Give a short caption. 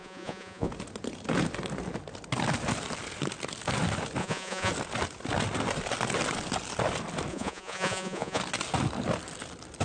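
Boots crunching in fresh snow.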